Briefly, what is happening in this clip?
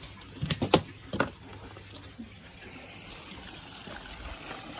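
Water trickling and splashing into a fish tank.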